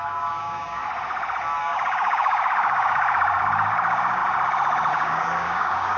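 A loud emergency alarm sounding. It starts as a steady buzzing tone and about half a second in switches to a fast, trilling pulse.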